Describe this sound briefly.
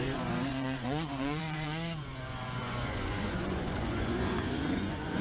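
Yamaha YZ125's 125cc two-stroke single-cylinder engine, heard up close from the bike itself while it is ridden hard round a motocross track. The engine revs up and falls back over and over, its pitch climbing and dropping with each throttle change.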